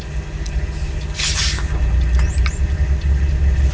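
Truck engine idling, a steady low rumble heard inside the cab. Paper rustles as a sheet is handled about a second in, with a short sharp paper snap near the end.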